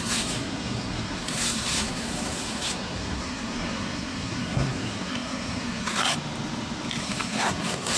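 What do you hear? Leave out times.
Knife work and tearing on a rack of beef short ribs: irregular scraping and peeling strokes as the membrane and fat are stripped from the rib plate on a plastic cutting board, over a steady background hum.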